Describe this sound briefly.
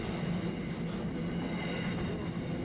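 Freight train wagons rolling past at close range: a steady rumble of steel wheels on the rails, with faint high-pitched tones ringing above it.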